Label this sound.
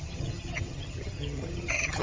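animal call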